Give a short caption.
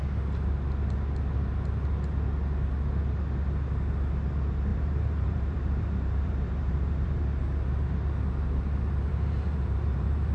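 Steady low hum of background noise.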